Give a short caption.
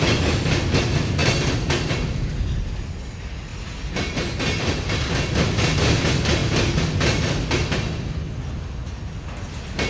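Covered hopper cars of a freight train rolling slowly past, their wheels clacking over a railroad diamond crossing.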